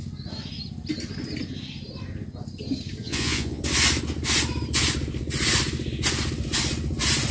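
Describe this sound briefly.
Broom sweeping the earthen floor.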